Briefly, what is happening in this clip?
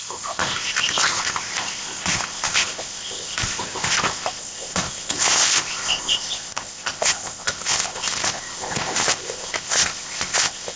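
Machete blade chopping into the husk of a whole coconut.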